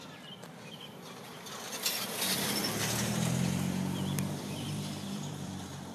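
A car driving past, its engine and tyre noise swelling to a peak about three and a half seconds in and then fading.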